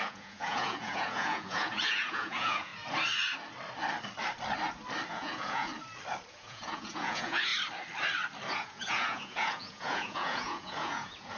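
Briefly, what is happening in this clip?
A troop of macaques fighting: a continuous commotion of many overlapping shrill calls and screams.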